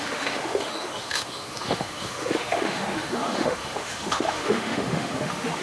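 River water lapping and splashing around a raft drifting downstream, with scattered small knocks and splashes.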